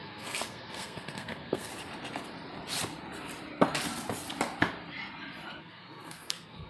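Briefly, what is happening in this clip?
Cardboard boxes being handled and slid about: rustling and scraping, with several light knocks and taps.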